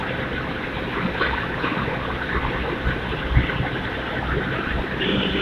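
Steady industrial noise from a running induction melting furnace installation: a continuous rumble and hiss. About four and a half seconds in, a steady high tone and a lower hum join it.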